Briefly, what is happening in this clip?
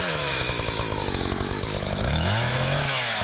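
ECHO CS-590 Timber Wolf two-stroke chainsaw cutting into a small tree trunk.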